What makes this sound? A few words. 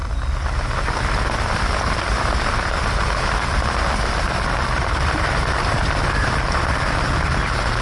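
water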